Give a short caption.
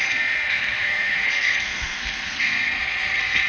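Diesel locomotive sound for a model train: the engine runs steadily.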